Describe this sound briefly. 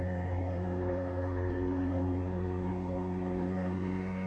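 1995 Sea-Doo Sportster jet boat's Rotax 657X two-stroke twin running under way.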